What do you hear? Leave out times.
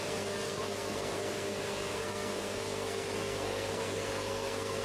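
Aquarium pump and aeration running: a steady hum under a constant hiss of air bubbling through the tank water.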